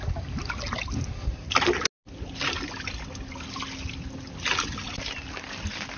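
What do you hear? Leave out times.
Lake water splashing and trickling against a small boat.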